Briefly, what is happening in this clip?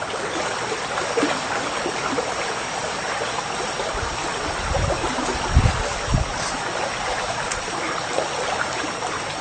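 Shallow forest stream flowing steadily over its bed.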